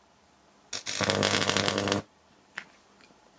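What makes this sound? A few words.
transformer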